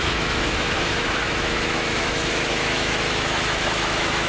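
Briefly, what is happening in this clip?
A 3,300 PSI, 2.4 gallon-per-minute gas pressure washer's small engine runs steadily.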